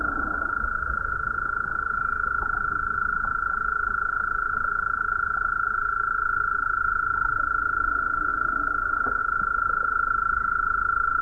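A faint, steady high-pitched tone held without a break, over a low background rumble.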